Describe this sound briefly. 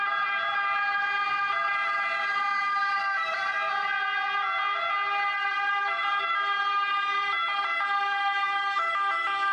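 Italian fire engine's two-tone siren sounding continuously, switching back and forth between two pitches.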